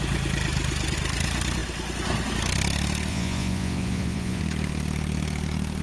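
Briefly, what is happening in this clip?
John Deere 1020's three-cylinder diesel engine running steadily under load while the tractor works a rear scraper blade through dirt.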